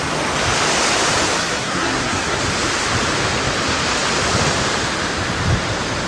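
Black Sea surf washing onto a sandy beach as a steady rush, with low rumbles of wind on the microphone now and then.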